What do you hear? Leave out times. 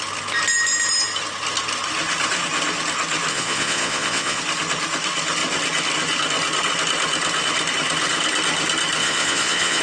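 Bench drill press running, its bit fed down into a metal workpiece.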